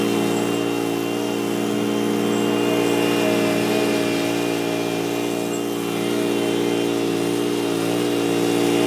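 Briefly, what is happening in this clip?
Walk-behind lawn mower engine running steadily at a constant speed. It grows louder and fainter in slow swells as the mower is pushed nearer and farther away across the yard.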